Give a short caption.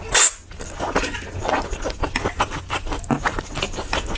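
Close-miked noodle slurping and chewing.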